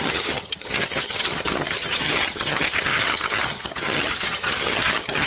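Christmas wrapping paper being torn off a present and crumpled: a continuous rustling broken by many quick rips.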